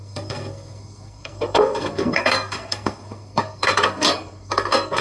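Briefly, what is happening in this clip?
Tin snips cutting through thin sheet metal.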